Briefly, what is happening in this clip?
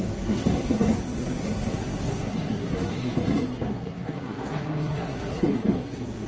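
Suburban electric train running along the track, heard from inside its vestibule: a steady rumble of wheels on rails with a low hum, and scattered knocks as the wheels pass over rail joints.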